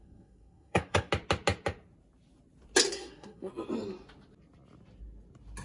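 Spoon tapping on the rim of a plastic food container, about six quick taps in a second, then a louder short pitched sound that falls in pitch.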